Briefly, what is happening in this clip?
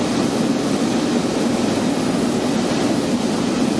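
Piper Turbo Arrow's turbocharged six-cylinder engine and propeller running steadily in flight, heard from inside the cabin as an unchanging drone.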